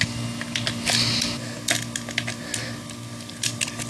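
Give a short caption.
Small clicks and rattles as the spray gun is fitted to the pressure washer's high-pressure hose.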